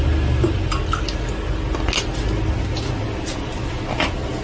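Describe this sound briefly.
A few short, sharp metallic clicks and taps from a hand-held metal garlic press being worked over a glass bowl.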